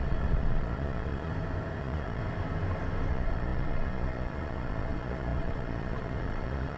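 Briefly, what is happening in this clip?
Beechcraft Premier I's twin Williams FJ44 turbofan engines running at low taxi power, heard from inside the cockpit as a steady hum and whine over a low rumble as the jet rolls onto the runway.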